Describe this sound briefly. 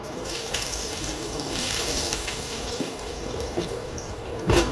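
Hot oil in a kadai sizzling and crackling as a dried red chilli and a spoonful of seeds go in for tempering.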